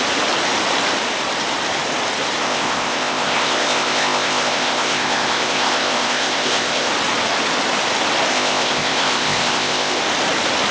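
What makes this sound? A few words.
river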